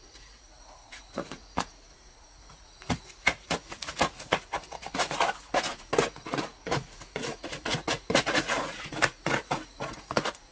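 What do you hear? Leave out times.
A run of irregular light clicks and knocks.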